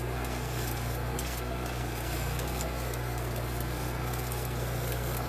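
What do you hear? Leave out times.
Engine-driven Lincoln welder-generator running steadily with a constant hum.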